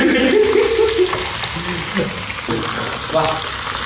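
Whole chicken frying in a pot of hot oil, sizzling, while a metal ladle stirs and spoons the oil over it. The sizzle is strongest in the first second.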